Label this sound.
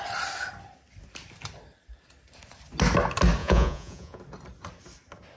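coffee grinder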